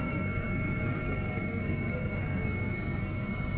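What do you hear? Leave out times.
Helicopter running steadily: a loud, even rumble of rotor and engine with a constant high turbine whine over it.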